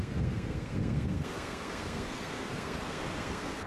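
Ocean surf breaking on a beach, with wind buffeting the microphone for about the first second and a half, then a steady, even wash of surf noise.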